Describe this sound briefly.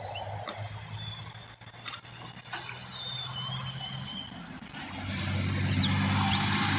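Small songbirds chirping and calling in short high notes again and again.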